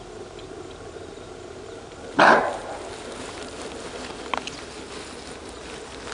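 Bushbuck giving one loud, sharp alarm bark about two and a half seconds in, the call it makes when it spots a predator such as a leopard. A few faint clicks follow.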